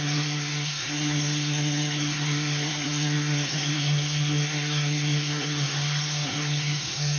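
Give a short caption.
SurfPrep rectangular random-orbital sander running on a primed cabinet door: a steady motor hum with a high sanding hiss.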